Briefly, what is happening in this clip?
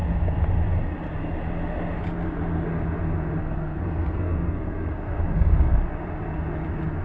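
Inside the cabin of a 2011 Subaru WRX with its turbocharged EJ255 flat-four under way: steady engine drone over road and tyre rumble.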